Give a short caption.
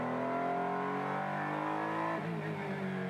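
Honda NSX GT3 race car's twin-turbo V6, heard from inside the cockpit, revving up and dropping through gear changes as it accelerates out of corners.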